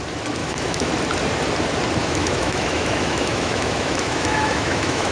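Steady rain falling, with a few sharp ticks of drops scattered through it.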